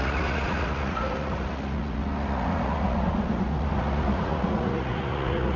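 Road traffic: cars running at an intersection, a steady rumble with an engine hum that comes in about one and a half seconds in and grows stronger in the second half.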